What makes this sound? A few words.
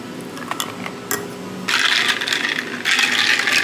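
running water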